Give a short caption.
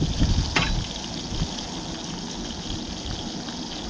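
Yellow bullhead catfish pieces frying in hot oil, a steady sizzle.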